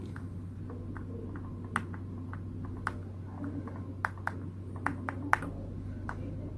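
Stylus tapping and ticking on the touchscreen of a Compaq iPaq H3835 Pocket PC during handwriting: a series of faint, irregular clicks, most of them between about two and five and a half seconds in.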